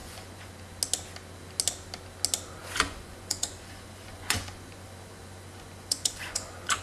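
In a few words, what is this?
computer keyboard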